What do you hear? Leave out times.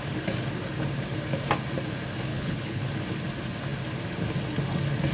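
Flour-coated chicken pieces deep-frying in oil in a wok, a steady sizzle, in the first of two fryings.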